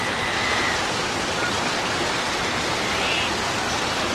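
Small shallow creek running over stones: an even, steady hiss of water.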